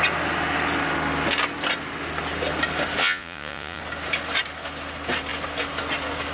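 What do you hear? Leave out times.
Farm tractor's diesel engine running steadily under load as it pulls a disc plough through the soil.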